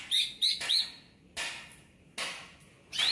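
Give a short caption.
Caged cucak ijo (greater green leafbird) singing in bursts of quick trilled phrases and sharp chirps, with many sharp clicking notes between them.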